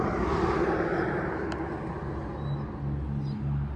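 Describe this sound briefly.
A road vehicle passes, its tyre and engine noise swelling to a peak and fading.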